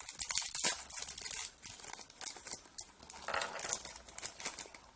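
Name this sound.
plastic wrapper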